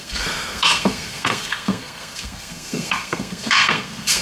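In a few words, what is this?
cutlery on dish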